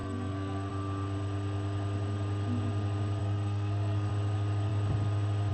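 Steady low electrical hum with a few faint, steady higher tones, slowly getting a little louder.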